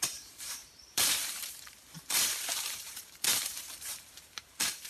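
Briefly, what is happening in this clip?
Blade chopping at saplings and brush stems at ground level.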